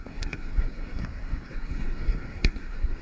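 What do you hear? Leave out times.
Fat bike riding on a packed snow trail: the wide tyres rolling over snow with a steady rushing noise and a low rumble.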